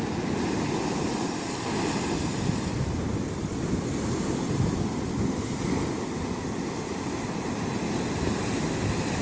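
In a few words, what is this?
ocean waves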